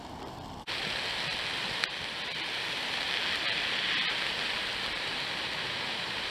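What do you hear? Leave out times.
A campfire burning.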